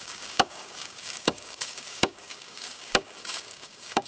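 Swamp Rat Chopweiler chopper knife chopping into a log: four sharp chops a little under a second apart, the blade biting notches into the wood.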